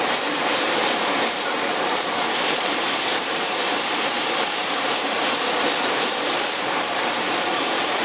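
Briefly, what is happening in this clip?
CO2 laser cutting and perforating machine at work on leather, giving a steady, even rushing noise of blowing air and fans.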